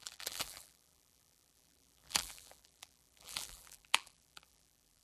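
Plastic snack-bag packaging crinkling and rustling in a few short bursts as it is handled and a sticker card is pulled out of it, with one sharp crackle about three and a half seconds in.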